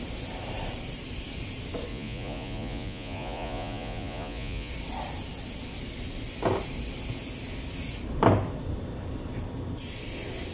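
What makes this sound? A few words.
hiss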